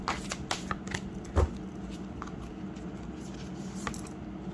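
Deck of tarot/oracle cards being shuffled by hand: a quick run of sharp card snaps and taps in the first two seconds, the loudest about one and a half seconds in, then only a few faint ticks.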